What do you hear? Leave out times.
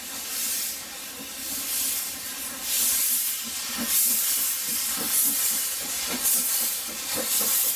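Beyer Peacock 2-4-0 tank steam locomotive pulling away, its exhaust chuffing with a hiss of steam.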